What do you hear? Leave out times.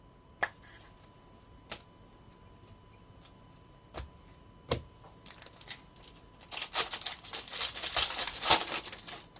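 Trading cards being handled, with a few soft taps and clicks.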